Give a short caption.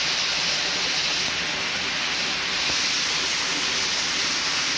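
Steady rushing hiss of running water that keeps an even level throughout.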